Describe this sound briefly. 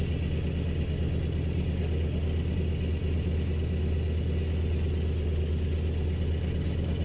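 Nine-cylinder M-462RF radial engine of a Zlin Z-37A running loud with its propeller turning, heard from inside the cockpit.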